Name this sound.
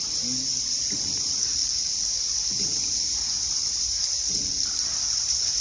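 paddle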